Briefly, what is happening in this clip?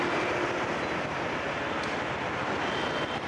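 Steady road and wind rush from riding a motorbike through city street traffic, with the engines of surrounding motorbikes and cars mixed in.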